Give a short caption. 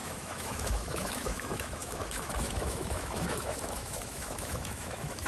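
Several dogs wading and splashing in the shallow, muddy edge of a lake, with irregular small splashes and wind rumbling on the microphone.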